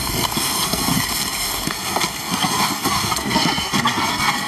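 Footsteps of several people crunching and shuffling through dry grass, with irregular rustling and scuffing as they carry a heavy load on a stretcher.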